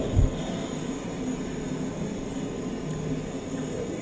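Steady rushing, air-like noise with a faint low hum, from a diffuser-test video playing over the room's speakers, with one low thump about half a second in.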